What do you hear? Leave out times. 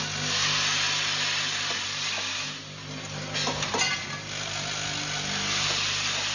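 Automatic screw-packing machine running: its vibratory bowl feeders hum steadily while the screws in them rattle.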